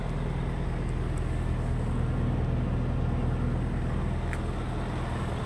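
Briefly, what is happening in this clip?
Scania P280 truck's five-cylinder diesel engine idling steadily.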